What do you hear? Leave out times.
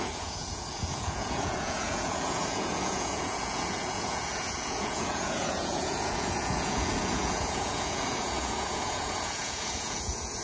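Brazing torch flame hissing steadily on the copper refrigerant line joints of a heat pump's replacement reversing valve.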